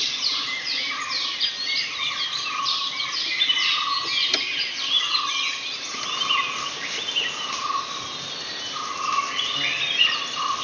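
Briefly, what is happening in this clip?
A chorus of many birds chirping in a dry forest.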